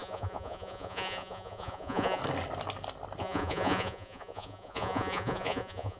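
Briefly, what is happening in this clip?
Bamboo shoot soup boiling in a metal pot, bubbling steadily.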